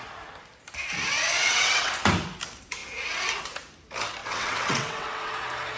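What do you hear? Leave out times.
Small electric drive motor of a toy RC cement mixer truck whining in repeated spurts that rise and fall in pitch as it starts, speeds up and stops.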